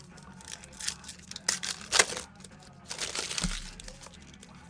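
Trading card pack wrappers being torn open and crinkled by hand in a few short bursts, loudest around two seconds in, over a faint steady low hum.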